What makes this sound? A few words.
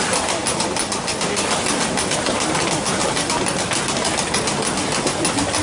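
percussion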